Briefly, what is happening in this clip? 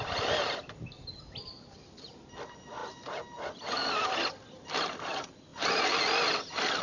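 Tamiya High-Lift Hilux RC truck's electric motor and gearbox whining in many short bursts as the throttle is blipped on and off, the pitch rising and falling.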